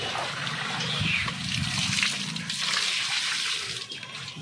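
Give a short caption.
Pigs grunting.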